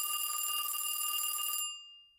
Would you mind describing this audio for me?
Phone Ringing #5
noise, phone, ring, ringing